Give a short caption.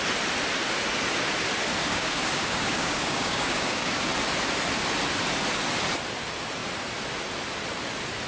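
Steady rush of a mountain river running over rocks, with water spilling over a concrete weir.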